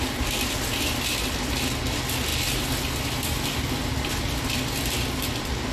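Dry navy beans poured from a plastic bag into a plastic colander, a scatter of light clicks over a steady rushing noise.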